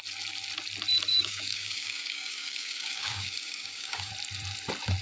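Sliced onions, green chilli and ginger sizzling steadily in hot mustard and refined oil in a metal kadhai, with a few knocks and scrapes of the spatula against the pan.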